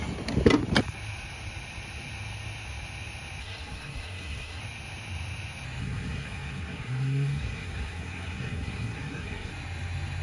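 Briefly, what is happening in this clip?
Refuelling an old full-size Chevy/GMC pickup: several sharp clunks and knocks as the truck and pump are handled, over a steady low hum.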